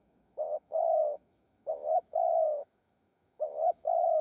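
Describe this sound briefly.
Spotted dove cooing over and over.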